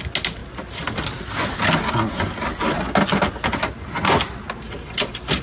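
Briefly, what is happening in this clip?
Hand pliers and cutters clicking and clattering against a DVD player's circuit board and plastic chassis as parts are wrenched and snipped off.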